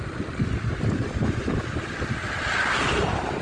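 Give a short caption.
Honda CB motorcycle engine and exhaust running on the move, its firing pulses heard through wind buffeting the microphone.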